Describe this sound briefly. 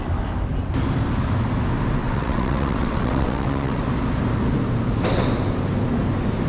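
Steady road traffic noise from cars and buses passing along a busy street, with a low engine rumble underneath.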